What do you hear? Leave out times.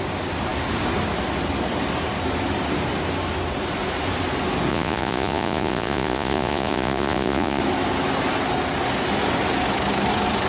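Kettle-chip frying line running, with its conveyors carrying and dropping chips: a loud, steady machinery noise with a low hum.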